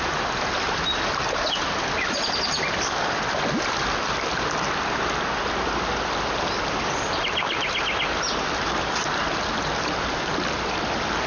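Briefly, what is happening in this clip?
Shallow river water flowing steadily, with a bird giving short trilled calls a few times.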